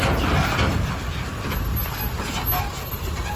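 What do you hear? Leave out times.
Two sharp clicks.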